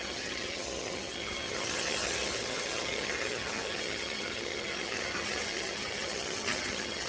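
Roborock S7 MaxV Ultra robot vacuum running its suction fan and brushes as it sets off on a cleaning run, a steady hiss that gets a little louder between about one and a half and three and a half seconds in.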